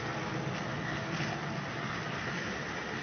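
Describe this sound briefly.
Model Union Pacific freight train running along the layout track: a steady whir and hiss of motor and wheels.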